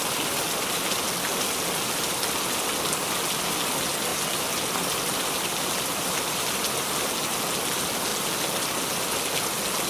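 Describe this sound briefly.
Steady rain falling: an even hiss of many drops that keeps up without a break.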